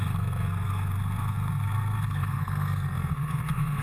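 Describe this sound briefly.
Yamaha Raptor quad bike's single-cylinder four-stroke engine running under way, its revs rising and falling with the throttle.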